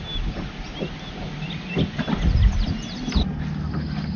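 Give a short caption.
Water lapping against the hull of a bass boat, with scattered light knocks and clicks and a low, uneven rumble underneath.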